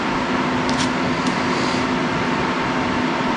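Steady hum and hiss of a fan running, with a few faint light clicks of small parts being handled between a half and one and a half seconds in.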